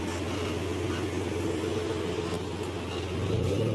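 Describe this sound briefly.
Street traffic passing on a wet road: a steady hiss of tyres on wet asphalt with engine hum.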